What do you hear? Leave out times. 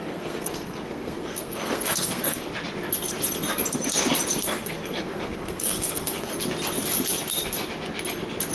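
Two small dogs play-fighting, making irregular short vocal noises in quick bursts.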